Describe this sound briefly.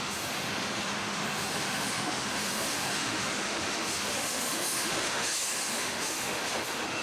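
Freight train passing close by.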